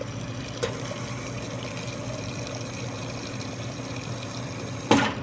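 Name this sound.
water pouring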